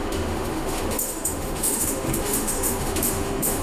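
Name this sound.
utensils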